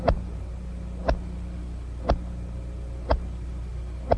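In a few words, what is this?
clock tick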